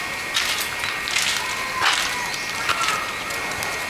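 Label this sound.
voice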